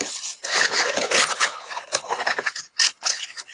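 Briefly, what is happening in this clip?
Cardboard shipping box being opened by hand.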